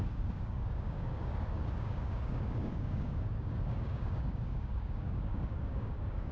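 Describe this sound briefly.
Car driving along.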